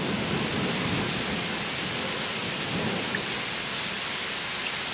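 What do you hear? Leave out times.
Heavy cloudburst rain pouring steadily onto flooded paving.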